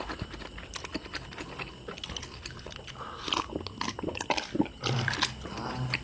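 Close-miked mukbang eating sounds: chewing and wet mouth smacking on a mouthful of food, then drinking from a glass about three and a half seconds in.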